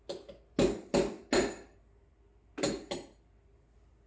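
Espresso portafilter knocked hard several times to dump the spent coffee puck: sharp metallic knocks with a brief ring. There is a quick run of five in the first two seconds, then two more near the end.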